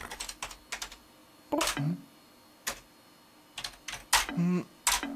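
Computer keyboard typing: keys clicking in short, irregular runs. Two short voice-like sounds come in about one and a half and four and a half seconds in.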